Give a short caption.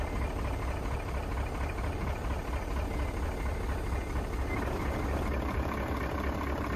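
Mitsubishi Fuso 8DC11 V8 diesel engine idling steadily with a fast, even clatter.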